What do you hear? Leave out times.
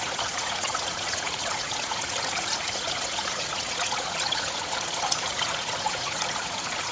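Small shallow creek flowing softly over a gravel and pebble bed: a steady babble of running water with fine splashing, light and high with little low rumble.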